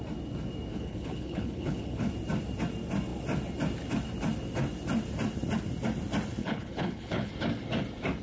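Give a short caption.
Steam locomotive working a train, its exhaust chuffing in a regular beat that grows louder as it comes near.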